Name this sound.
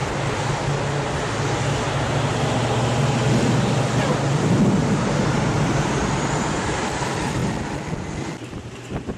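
wind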